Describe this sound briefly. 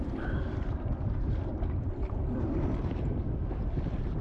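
Wind buffeting the microphone, over choppy water lapping against a kayak's hull.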